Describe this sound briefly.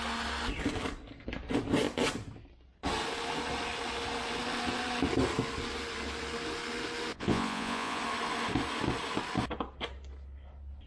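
Small cordless electric screwdriver running in bursts as it undoes screws to take a foam RC plane's wing apart. It gives a steady motor whine.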